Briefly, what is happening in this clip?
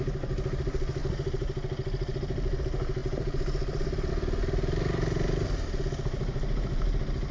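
Motorcycle engine running at a low, steady pace while the bike rolls down a bumpy dirt trail.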